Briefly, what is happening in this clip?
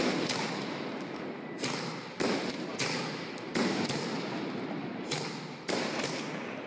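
Fireworks bursting in a quick, uneven series of about ten sharp bangs, with a dense crackling haze between them.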